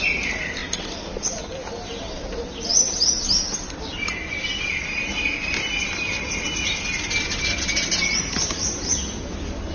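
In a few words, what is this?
birds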